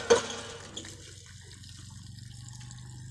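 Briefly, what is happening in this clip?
Hand pump working as a buffalo drinks at its spout: water splashing and gushing, with knocks from the pump handle.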